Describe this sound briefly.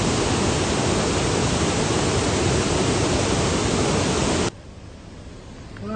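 Waterfall in full flow, white water cascading over rock steps.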